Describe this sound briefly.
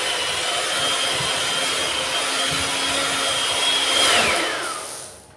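Electric hand mixer with dough hooks running through stiff cookie dough in a glass bowl. The motor starts with a rising whine, runs steadily.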